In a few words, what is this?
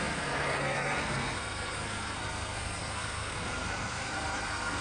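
pickup engine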